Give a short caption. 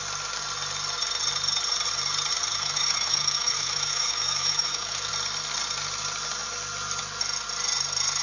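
Bench grinder motor humming steadily while its stone wheel grinds against a chain-saw-chain sharpening disc held on an unplugged angle grinder.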